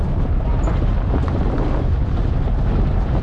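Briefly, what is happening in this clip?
Small pickup truck driving: a steady, loud low rumble of engine, road and wind noise.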